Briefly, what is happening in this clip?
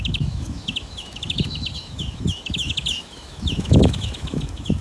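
Finches twittering in short, quick trilled phrases, one after another throughout, over low rumbles.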